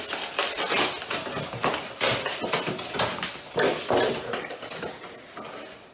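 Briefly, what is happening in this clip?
Thin cardboard cereal box being handled and pulled open, with irregular crackles and sharp snaps.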